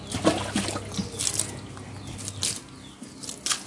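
Water trickling from a small hose nozzle as a cow's hoof is rinsed, with a few sharp clicks. A low steady hum fades out about two-thirds of the way through.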